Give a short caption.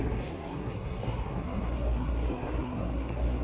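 Steady rumble of city highway traffic, with heavier low surges now and then and a few faint clicks.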